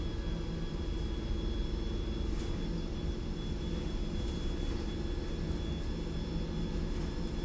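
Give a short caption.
2004 Gillig Advantage bus running.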